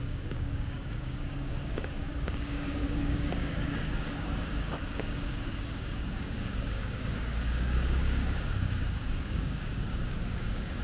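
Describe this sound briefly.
Steady road traffic on a rain-wet street: cars passing.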